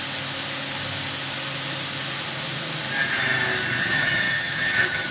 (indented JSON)
{
  "title": "永亨路, Yonghe Dist., New Taipei City - Chainsaw",
  "date": "2011-05-20 13:56:00",
  "description": "Chainsaw\nZoom H4n",
  "latitude": "25.00",
  "longitude": "121.53",
  "altitude": "22",
  "timezone": "Asia/Taipei"
}